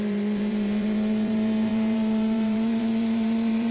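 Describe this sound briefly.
Open-wheel race car engine heard from onboard, pulling hard with its note rising steadily.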